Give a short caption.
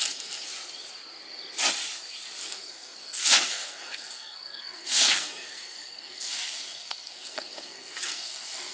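A scythe with a long wooden snath mowing tall grass by hand.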